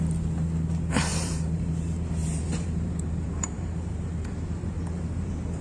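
Steady low machine hum, with a short rustle about a second in and a single sharp click a little past halfway.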